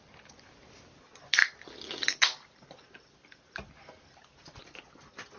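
Aluminium can of sparkling water being cracked open and drunk from: a few sharp cracks and a brief hiss about one and a half seconds in, with smaller clicks after.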